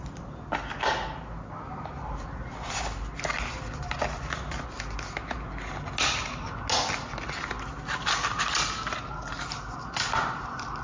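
Hands handling smartwatch packaging and accessories: a dozen or so scattered light clicks and taps of a cardboard box, straps and a charging cable, the loudest about six seconds in.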